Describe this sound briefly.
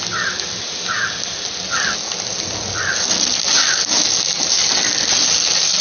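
Brinjal pieces with onion and green chillies sizzling in hot oil in a non-stick pan, stirred with a few light spatula clicks.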